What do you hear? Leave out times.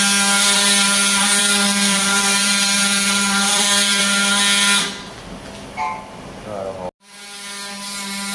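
Surgical bone saw on a robotic arm running with a steady buzz as it cuts bone during a knee replacement.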